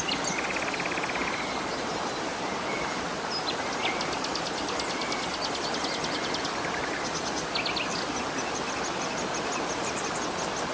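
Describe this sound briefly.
Steady rush of falling water from a waterfall.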